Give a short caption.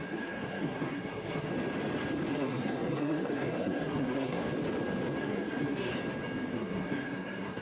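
Freight train of flatcars loaded with military vehicles rolling past: a steady rumble and clickety-clack of wheels over the rails.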